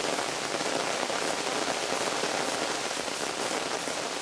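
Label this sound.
running water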